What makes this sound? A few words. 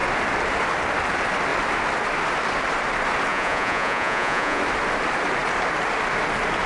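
applause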